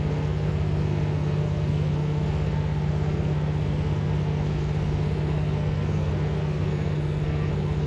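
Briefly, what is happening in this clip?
DHC-2 Beaver's radial piston engine and propeller droning steadily in cruise, heard inside the cabin.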